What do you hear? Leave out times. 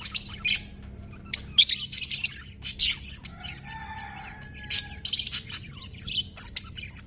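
Caged lovebirds chirping.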